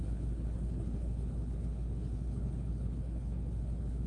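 Steady low rumble of a passenger train rolling along, heard from inside the carriage.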